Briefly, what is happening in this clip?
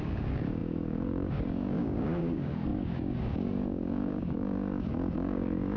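Enduro dirt bike engine revving up and down as the throttle is opened and shut over rough ground, its pitch rising and falling again and again, with scattered knocks.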